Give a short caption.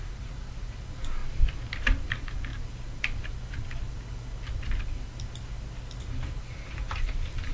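Typing on a computer keyboard: irregular, spaced-out keystrokes.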